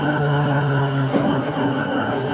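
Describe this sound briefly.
Running sound inside a JR East E233-1000 series electric train's motor car as it rolls slowly into its terminal stop.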